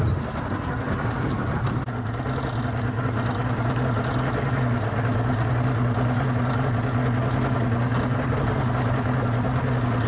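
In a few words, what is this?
boat motor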